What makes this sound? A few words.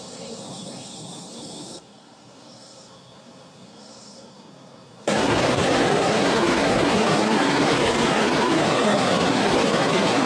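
spillway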